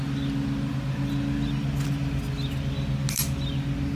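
A single sharp click about three seconds in: the Revo Ness folding knife's blade swinging open on its ball-bearing pivot and locking into its frame lock. A steady low hum runs underneath.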